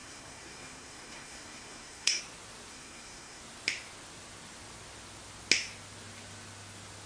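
Needle-nose pliers squeezing the metal contact pin of a Gateron mechanical keyboard switch to thin it: three sharp clicks, spaced about a second and a half apart, as the jaws close on the pin.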